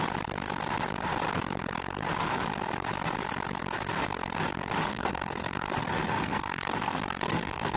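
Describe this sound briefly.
Skoda Octavia TDI driving at speed on asphalt, heard from beside the front wheel: a steady rush of tyre and road noise with a low rumble under it, growing slightly louder over the stretch.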